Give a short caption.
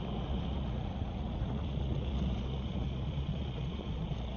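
Wind and road noise picked up by a helmet-mounted microphone while riding a Super Soco TC Wanderer electric motorcycle at about 25 km/h, with a steady low hum underneath.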